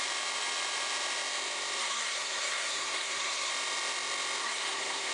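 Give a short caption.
Abrasive chop saw cutting through steel with a steady, loud grinding whine.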